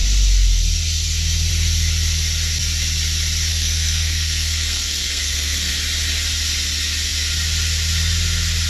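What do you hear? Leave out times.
Nissan Maxima 3.5-litre V6 started and running at a fast idle of about 1600 rpm, with a loud steady hiss over the engine hum.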